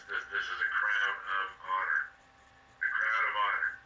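Speech only: a person talking in short phrases with a brief pause a little past the middle, over a faint steady hum.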